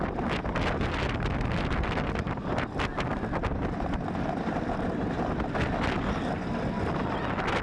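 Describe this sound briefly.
B&M floorless roller coaster (Batman: The Dark Knight) train running through its course: heavy wind rush on the rider-held camera's microphone over the rumble of the train on the track.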